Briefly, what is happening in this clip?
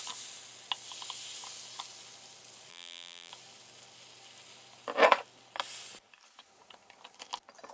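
Metal knife and utensils clicking and scraping on an electric waffle iron's non-stick plates, with two long stretches of sizzling hiss from the hot iron cooking waffle batter. A steady low hum runs under much of it, and one sharp knock stands out near the three-quarter mark.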